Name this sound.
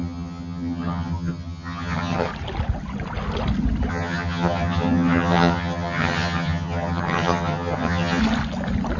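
wading footsteps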